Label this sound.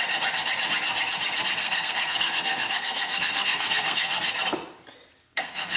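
metal file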